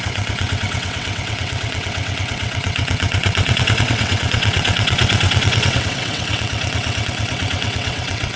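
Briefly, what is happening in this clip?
Mahindra Jivo 245 DI compact tractor's two-cylinder diesel engine running steadily as it pulls a tillage implement through orchard soil, the level swelling and easing a little as the load changes.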